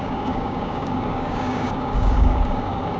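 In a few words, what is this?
lathe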